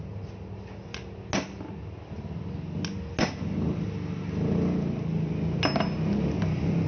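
A hammer strikes a nail held against a metal mop handle where it fits into a broom's plastic threaded socket, to pin the handle in place. There is a light tap and then a sharp strike, twice, about two seconds apart, and a smaller ringing tap near the end.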